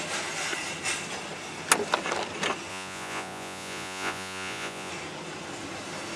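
Pan Am Railways freight train rolling past with a steady rumble of wheels on rail. A quick run of sharp clanks comes about one and a half seconds in, and one more follows a moment later.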